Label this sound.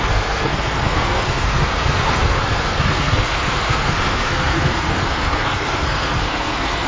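ambient noise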